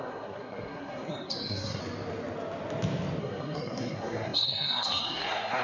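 Basketball bouncing on a hardwood gym floor over indistinct crowd chatter echoing in the hall, with short high squeaks about one and a half seconds in and again near the end.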